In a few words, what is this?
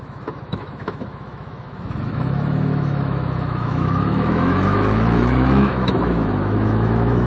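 car engine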